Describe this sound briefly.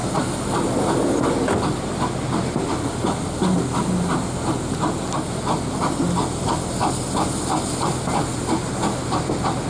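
Port Talbot Railway 0-6-0 saddle tank No. 813 working a train, heard from a carriage window.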